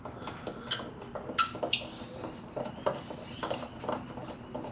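Light metallic clinks and taps of bolts and hand tools being handled, as an old engine-bay bolt comes out and a titanium bolt goes in. A few sharper, briefly ringing clinks come about one and two seconds in.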